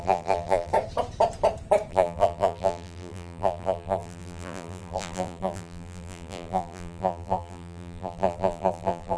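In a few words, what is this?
chicken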